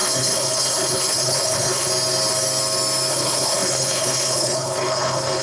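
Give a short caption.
Fine-toothed hand saw cutting a dovetail in hardwood, its blade rasping back and forth in the kerf while riding against a magnetic dovetail guide block, over a steady hum.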